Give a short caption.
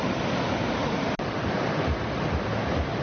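A mountain river rushing over rocks and small falls.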